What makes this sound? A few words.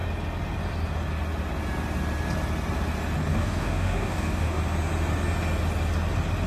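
truck engine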